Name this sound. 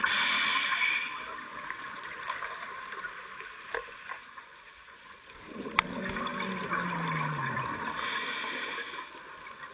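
scuba breathing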